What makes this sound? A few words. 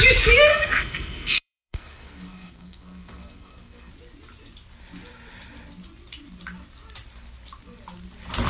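water splash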